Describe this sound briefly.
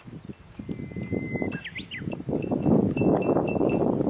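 Wind gusting over the microphone in irregular surges, with small high tinkling ticks and a few short whistled calls.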